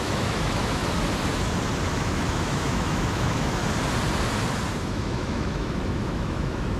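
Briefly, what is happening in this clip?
River water rushing over a small rocky rapid, a steady rushing noise with wind on the microphone.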